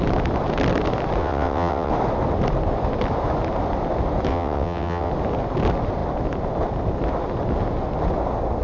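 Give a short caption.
Wind buffeting the camera microphone during a bike ride: a loud, steady low rumble of noise, with a few faint clicks or rattles.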